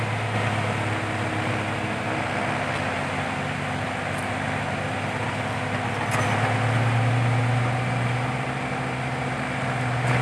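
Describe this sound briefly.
Komatsu PC120-5 hydraulic excavator's diesel engine running under changing load while it digs and swings, its pitch rising and dropping several times.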